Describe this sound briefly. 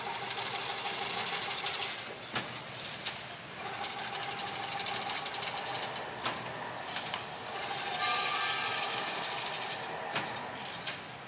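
Automatic single-wire chain link fence machine running, weaving wire into mesh.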